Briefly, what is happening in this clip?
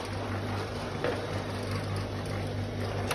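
Paper pencil making machine running: a steady electric-motor hum under the turning rolling drum, with occasional sharp clicks and a light rattle of rolled pencils.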